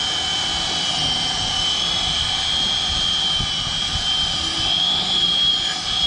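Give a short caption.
Angle grinder fitted with a tire-shaving disc cutting rubber from a tractor tire's lugs.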